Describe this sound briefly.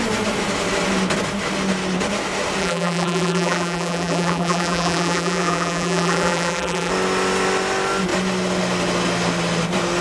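Ginetta race car engine heard from inside the cockpit on a flat-out lap. The engine note climbs steadily under acceleration, steps down sharply at each upshift, and falls away under braking for corners.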